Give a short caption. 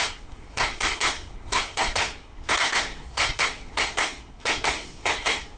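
Handheld chiropractic adjusting instrument tapping against the side of the neck.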